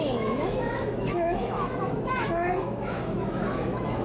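Children's voices talking and calling out, with other voices chattering behind them.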